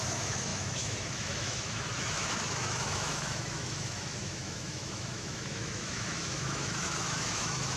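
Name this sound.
traffic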